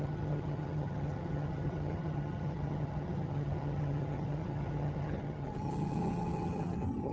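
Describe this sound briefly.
Steady hum of a subway car interior, with a few fixed whining tones.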